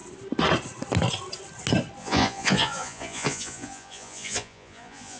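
Handling noise from a phone camera moved about against a shopping cart: a string of sharp knocks and clatters, roughly six of them, that stops near the end.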